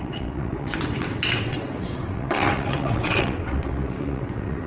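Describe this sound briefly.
Small hard objects being handled on a wooden tray: a few short clinks and clatters.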